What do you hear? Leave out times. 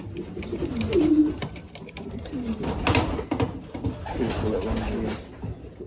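Racing pigeons cooing over and over, short low rising-and-falling coos, mixed with wing flaps and knocks on the wooden loft landing board.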